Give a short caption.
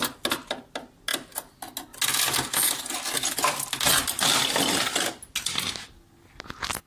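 A knife blade chipping and scraping built-up ice off the floor of a refrigerator compartment, in rapid scratchy strokes that come in several bursts with short pauses between. The ice has formed because the fridge's defrost drain hole has frozen over and can no longer carry the water away.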